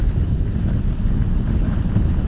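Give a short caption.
Wind buffeting the microphone of a moving bicycle, a loud, steady rumble.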